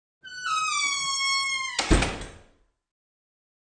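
A door hinge creaking in one long squeal that slowly falls in pitch, then the door shutting with a thud about two seconds in that rings briefly and dies away.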